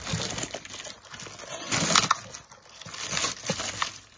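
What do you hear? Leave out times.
Plastic wrapping crinkling and rustling as it is pulled off a frozen whole chicken by hand, in irregular crackles with small clicks.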